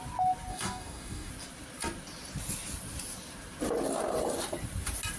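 Wooden pestle pounding damp pearl millet in a stone mortar: a few dull thuds at uneven intervals, with a brief scratchy noise about four seconds in. The grain is being pounded to loosen its husks.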